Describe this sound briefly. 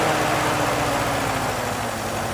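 M38A1 Jeep's F-head four-cylinder engine running at a fast idle that slowly sags.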